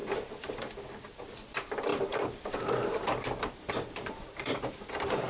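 Plastic panels of a Devil Saviour DS-04 Smash transforming robot figure clicking and knocking as they are slid and folded into place by hand: faint, irregular small clicks, with a few sharper ones about three and four seconds in.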